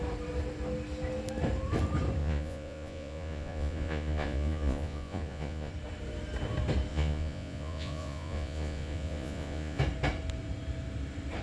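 Hankyu 6000 series electric train running, heard from inside the front car: a motor whine rising slowly in pitch as the train gathers speed, over a low rumble with sharp clicks from the wheels on the track.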